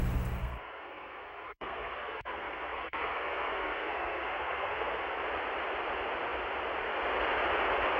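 Television static hiss, steady, briefly cutting out three times around one and a half to two and a half seconds in and swelling louder near the end. A low hum underneath stops about half a second in.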